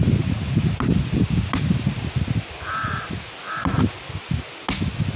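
Close eating sounds as santol fruit is bitten and chewed, with several sharp clicks spread through. A bird calls twice, two short calls, a little past the middle.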